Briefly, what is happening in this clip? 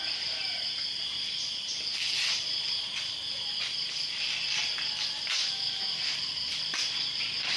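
Steady high-pitched insect drone.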